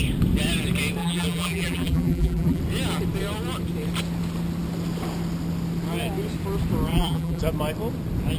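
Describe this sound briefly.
An engine hums steadily at one pitch over a low rumble of wind on the microphone, with faint, indistinct voices in the background.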